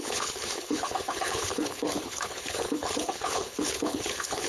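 Footsteps walking along a grassy heath path at a steady walking pace, about two to three steps a second.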